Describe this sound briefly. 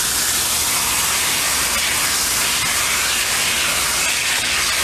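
Garden hose spraying water onto a dog's coat during a bath: a steady, even hiss.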